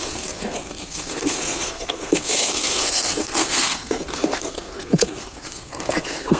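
Plastic bag crinkling and rustling as a hand shifts fish around inside a styrofoam cooler, with two short knocks, about two and five seconds in.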